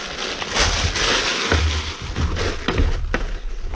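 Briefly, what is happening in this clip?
A large clear plastic garbage bag rustling and crinkling as it is handled, with a few sharper snaps.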